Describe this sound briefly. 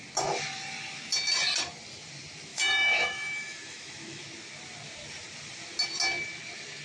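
Metal spatula knocking and scraping against a metal kadai as vegetables are stir-fried.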